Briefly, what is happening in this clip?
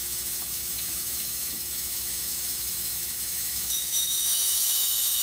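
Bandsaw running steadily while it cuts a duck decoy head out of a wooden block.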